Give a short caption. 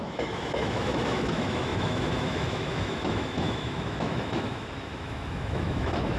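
Turbostar diesel multiple unit running over rail joints and pointwork: a steady rumble with wheel clicks coming in pairs.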